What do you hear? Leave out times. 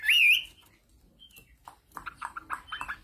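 Caged Chinese hwamei (hoạ mi) singing.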